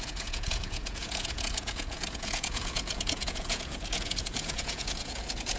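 Loaded wire shopping cart rolling over paving stones: a steady, dense rattle of wheels and basket over a low rumble.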